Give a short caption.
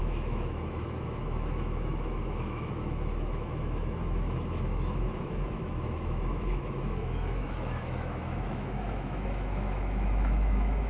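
JCB Fastrac 3230 Xtra tractor's diesel engine running steadily, heard from inside the cab.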